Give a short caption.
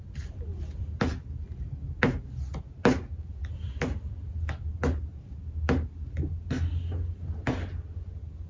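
Knife spreading lightweight spackle around a round box: irregular light taps and scrapes, with a louder dull knock late on over a low steady hum.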